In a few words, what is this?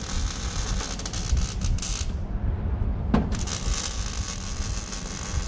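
hand tool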